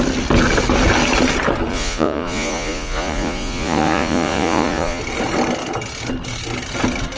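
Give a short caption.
Mountain bike clattering down a rocky trail: tyres knocking over rocks and roots while the chain and frame rattle, with the rear freehub ratcheting when coasting.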